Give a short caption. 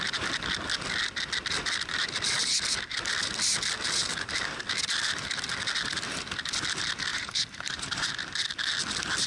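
Storm wind buffeting the microphone in heavy gusts.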